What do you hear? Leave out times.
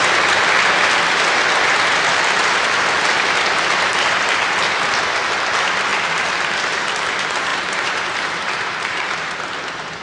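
Audience applause.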